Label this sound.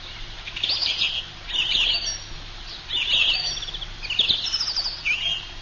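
coot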